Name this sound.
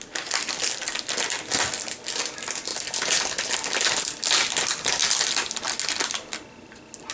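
plastic wrapper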